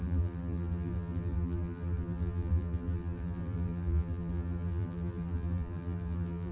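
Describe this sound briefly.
Airbus A220-100 cabin noise in flight: a steady rumble of airflow and the Pratt & Whitney PW1500G geared turbofan engines, with faint steady whining tones above it.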